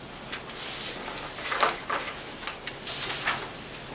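Sheets of paper being handled and turned over, a few short, irregular rustles.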